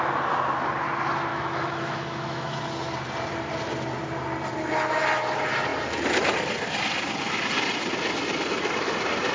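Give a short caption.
Norfolk Southern freight train passing beneath.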